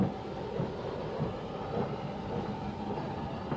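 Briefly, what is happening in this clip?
Steam locomotive working.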